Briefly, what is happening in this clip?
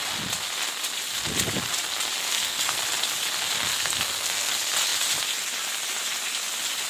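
Heavy rain falling steadily on wet ground and puddles, an even hiss.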